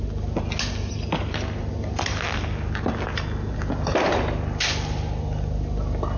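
Boot footsteps on a hard floor: several uneven knocks with a louder scuff about four seconds in, over a steady low electrical hum.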